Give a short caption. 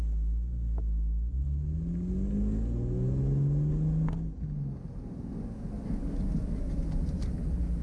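Car engine heard from inside the cabin over steady low road rumble.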